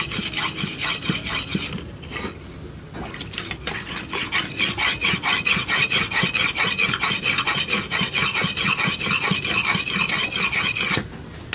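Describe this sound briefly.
Forged steel cleaver blade honed on a wet, flat sharpening stone.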